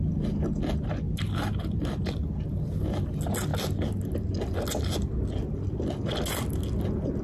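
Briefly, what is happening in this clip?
Close-up eating sounds: a crunchy mouthful, such as a lettuce wrap or fried chicken, being bitten and chewed, with many short crisp crackles and wet mouth clicks.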